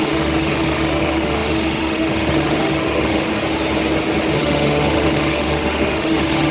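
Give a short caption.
Vehicle cabin noise at cruising speed on an expressway: engine drone and tyre rumble on the road surface, with a steady humming tone over the noise.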